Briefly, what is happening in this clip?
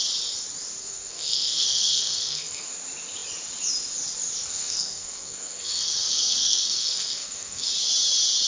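Lowland tropical rainforest insect chorus.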